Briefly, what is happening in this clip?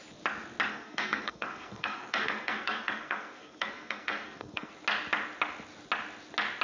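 Chalk tapping and scraping on a blackboard as equations are written: a quick, irregular run of sharp taps in short clusters with brief pauses between strokes.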